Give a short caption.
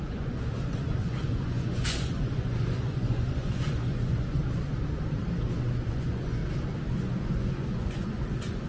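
City street traffic: a steady low rumble of vehicle engines.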